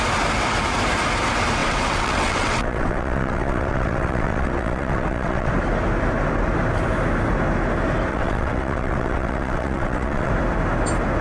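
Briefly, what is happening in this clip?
Steady cabin noise of an Airbus A350-1000 airliner in cruise: a low, even rush of air and engine hum.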